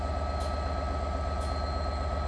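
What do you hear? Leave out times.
Class 67 diesel locomotive hauling a rake of coaches slowly along a platform.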